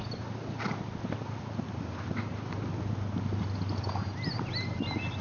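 A Connemara pony's hooves clip-clopping as it is ridden, the beats growing clearer and louder near the end. A few short high chirps come over a steady low hum.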